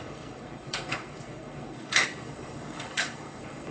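A spatula stirring a thin liquid mixture in a stainless steel saucepan: a few soft scrapes and taps against the pan, the loudest a single knock about two seconds in, over a faint steady hum.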